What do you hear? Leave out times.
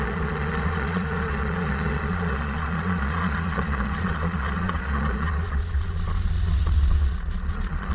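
Zetor tractor's diesel engine running steadily as the tractor drives along the road, heard close up. An oncoming tractor passes close by.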